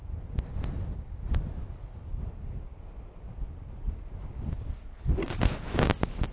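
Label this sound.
golf club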